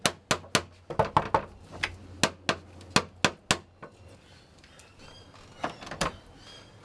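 Metal door knocker hammered against a wooden front door: about a dozen rapid, urgent knocks in under four seconds. Two more knocks follow about six seconds in.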